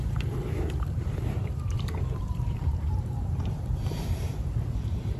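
A hand scraping and scooping damp sand and soil from under an aluminium casting: faint scrapes and small scattered clicks over a low rumble.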